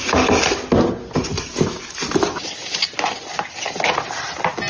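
A ribbon being untied and pulled off a cardboard gift box: a run of short rustles and soft knocks from hands handling the ribbon and box, busiest in the first second.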